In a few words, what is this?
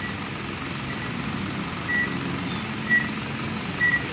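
reversing alarm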